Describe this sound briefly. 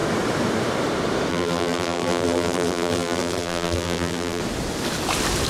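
Ocean surf breaking and washing up a sandy beach.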